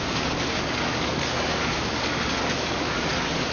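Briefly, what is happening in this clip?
Slurry desanding plant running: a steady rushing hiss like pouring water from the slurry on its vibrating screens.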